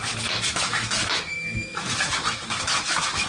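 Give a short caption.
Battery-powered Cat's Meow toy running: its motor whirs and the wand scrapes and ticks under the fabric cover. The sound stops briefly a few times.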